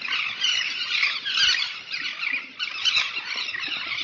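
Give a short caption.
A large colony of elegant terns calling all at once: a dense, unbroken chorus of high, overlapping calls.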